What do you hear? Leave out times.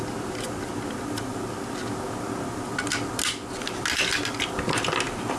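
Lego plastic pieces clicking and clacking as wheels are fitted and the model is handled.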